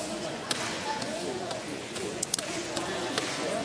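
Indistinct background chatter of several voices in a gymnasium, with a few faint sharp knocks.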